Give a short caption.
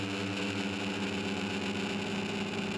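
Drone's electric motors and propellers, heard from the camera carried on the drone: a loud, steady hum whose pitch wobbles a few times as the motor speeds change.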